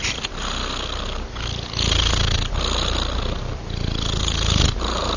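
Tabby-and-white domestic cat purring while lying relaxed. The purr is steady, with short breaks between breaths about every one to two seconds.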